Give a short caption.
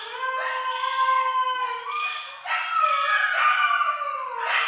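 Several dogs howling together: long overlapping howls that slide up and down in pitch.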